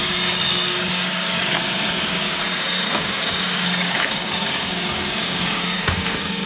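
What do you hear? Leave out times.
iRobot Roomba j7 robot vacuum running: a steady motor and brush hum with whining tones that come and go, and a few sharp knocks.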